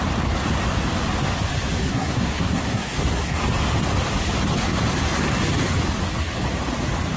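Sea surf breaking and washing up a sandy beach in a steady rush, with wind buffeting the microphone. The wash swells briefly about five seconds in.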